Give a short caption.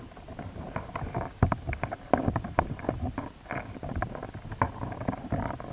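Underwater sound picked up by a submerged camera: a muffled low rumble of moving water with many irregular clicks and knocks.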